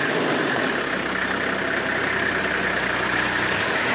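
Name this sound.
vehicle engine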